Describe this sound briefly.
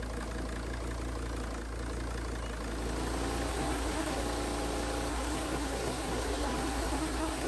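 A Sprinter van's diesel engine idling with the air conditioning running.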